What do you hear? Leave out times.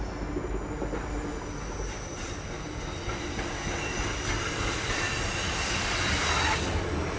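Whistler Mountaineer passenger coaches rolling past on curved track, steel wheels rumbling on the rails with high, thin squealing tones.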